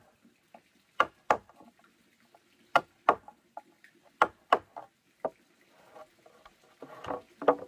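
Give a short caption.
Wood being struck again and again with a hand tool: sharp knocks in short runs of two to four blows, with brief pauses between the runs.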